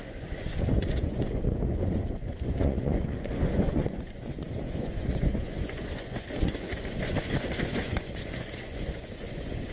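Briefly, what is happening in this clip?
Mountain bike riding fast down a rough dirt singletrack: heavy wind rushing over the camera microphone with the tyres on dirt and the bike's chain and parts rattling over the bumps.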